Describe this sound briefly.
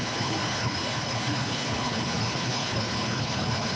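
Recorded jet-engine sound played over a model airport's loudspeakers as a model Boeing 747 taxis.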